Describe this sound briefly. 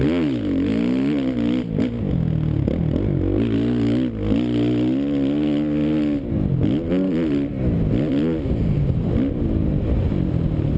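2013 Suzuki RM-Z450's single-cylinder four-stroke engine ridden hard around a dirt track. It revs up and backs off over and over.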